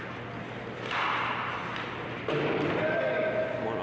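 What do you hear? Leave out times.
Ice hockey play echoing around a large arena: about five sharp knocks of puck, sticks and players against the boards and ice, each ringing out in the hall.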